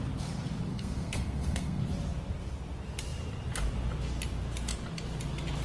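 A screwdriver working a screw on a Yamaha Nouvo LX scooter's body panel: a string of small, irregular clicks and ticks of metal on screw and plastic, over a steady low hum.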